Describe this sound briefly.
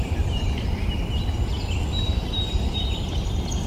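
Several small birds chirping and whistling in short, high phrases over a steady low background rumble.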